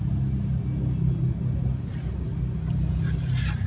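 An engine idling: a steady low rumble.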